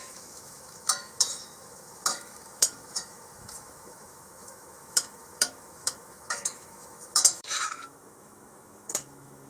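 A metal spoon stirring frying vegetables in a cast-iron pot and then a stainless steel pot, scraping and clinking against the pot sides in about a dozen irregular sharp knocks, over a steady sizzle.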